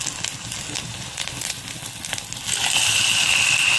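Potato and rice-flour dough balls deep-frying in hot oil in a kadai: steady sizzling with crackling pops, which grows louder about three seconds in as a second ball goes into the oil.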